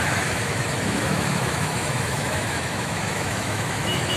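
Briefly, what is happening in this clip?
Engines of many motorcycles running together in slow, crowded street traffic, with voices from the crowd mixed in.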